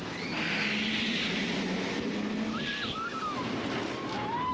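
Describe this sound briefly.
Rider's-eye sound of an Intamin launched roller coaster in motion: loud wind rushing over the microphone and the train running along the track, with several short rising-and-falling screams from riders.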